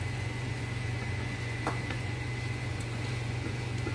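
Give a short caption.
A steady machine hum with a thin high whine, typical of a kitchen appliance such as a vent fan running.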